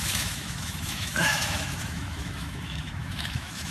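Steady low outdoor rumble with rustling of leaves as a hand pushes through the foliage of a fruit tree, and a brief higher sound about one and a half seconds in.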